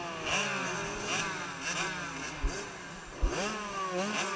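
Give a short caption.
Motocross bikes revving on the starting line behind the gate, engine notes rising and falling again and again with several engines overlapping.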